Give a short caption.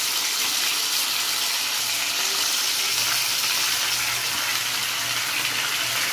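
Yellowfin tuna steaks, marinated in soy sauce and calamansi, sizzling as they fry in hot oil in a pan.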